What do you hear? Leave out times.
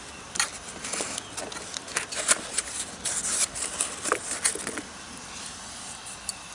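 Handling noise: a series of small clicks, taps and rustles as a rubber watch strap is pulled out of the foam insert of a plastic hard case.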